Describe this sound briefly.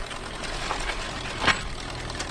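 Ferguson TVO 20 tractor engine running steadily on TVO (kerosene), with an even low beat and a few sharp clicks.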